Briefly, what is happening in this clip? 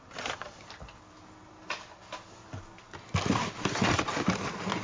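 Plastic blister-carded Hot Wheels die-cast cars rustling and clattering against each other and the cardboard box as a stack of them is pulled out.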